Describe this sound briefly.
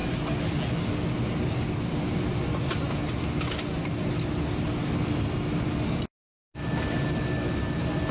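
Steady low cabin hum inside an Airbus A330-200 waiting at the gate with its engines not yet running: the aircraft's ventilation and air-conditioning noise, with a faint steady tone over it and a few light clicks.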